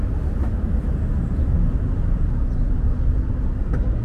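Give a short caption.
City street traffic: a steady low rumble of engines.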